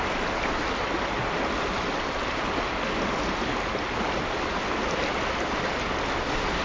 Drava river, Slovenia - flux
from afar - powerful river flow
Starše, Slovenia, 7 October 2012